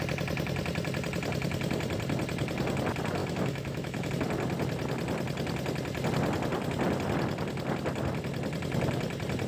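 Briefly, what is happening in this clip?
Small motorboat engine running steadily with a rhythmic chugging, heard from aboard the boat.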